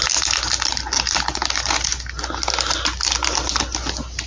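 Plastic wrapping and card sleeves crinkling and rustling as they are handled and pulled open by hand. The crackles come fast and dense at first and thin out after about two seconds.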